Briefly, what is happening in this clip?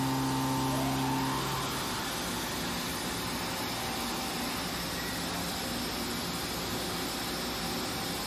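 OKK HM-100S horizontal machining center cutting a part under flood coolant: a steady hiss of coolant spray and cutting.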